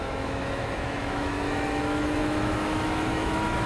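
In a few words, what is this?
car engine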